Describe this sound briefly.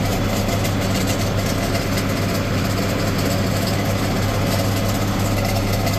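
John Deere 4255 tractor's six-cylinder diesel running steadily under load while pulling a PTO-driven John Deere 435 round baler that is picking up hay, heard from inside the cab.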